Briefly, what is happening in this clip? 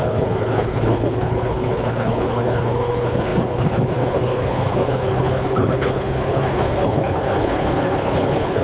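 Tobu 8000 series electric commuter train heard from aboard its MoHa 8850 motor car: steady running rumble with a motor whine that slowly rises in pitch as the train gathers speed.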